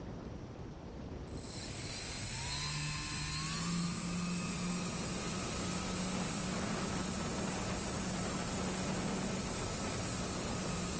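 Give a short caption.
Electric motor and propeller of an RC model plane, heard from the plane's onboard camera with wind rushing past.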